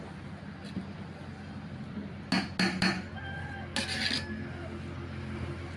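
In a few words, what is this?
ladle and pot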